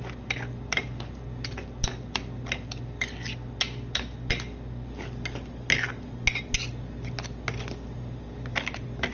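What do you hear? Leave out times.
Metal spades clinking, tapping and scraping on a cold stone slab as ice cream is mixed and folded by hand.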